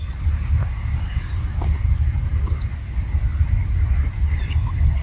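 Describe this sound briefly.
Insects keep up a steady, high-pitched drone, with a few short, falling bird chirps over it and a low rumble underneath.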